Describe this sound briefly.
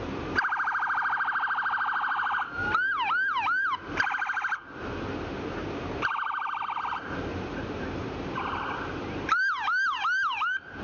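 Police cruiser sirens sounded in short bursts as a line of patrol cars drives past: fast warbling blasts alternating with runs of about four quick up-and-down yelps, over the noise of the passing vehicles.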